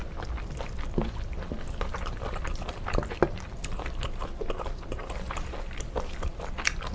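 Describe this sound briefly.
Close-miked chewing of spicy stir-fried octopus (nakji-bokkeum) with rice: wet, irregular mouth smacks and clicks as the chewy octopus is worked, with chopsticks moving in the bowl.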